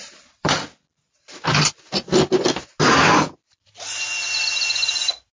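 Several knocks and clatters of tools handled on a wooden workbench, then a cordless drill runs steadily with a whine for about a second and a half, boring the tang hole into a wooden file handle. The drill starts again right at the end.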